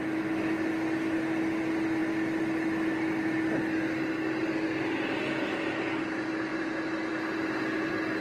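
Hoover Turbopower U1060 upright vacuum cleaner running with its suction diverted to the hose, a steady motor hum with rushing air. The hose draws almost no suction, which the owner calls rubbish. Near the end the motor is switched off and its pitch falls as it winds down.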